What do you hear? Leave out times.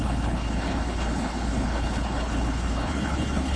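Diesel engine of a Schramm 450WS truck-mounted drilling rig running steadily.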